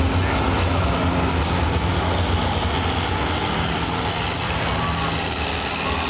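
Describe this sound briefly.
Pulling tractor's engine running hard and steady under load as it drags a weight-transfer sled down the track.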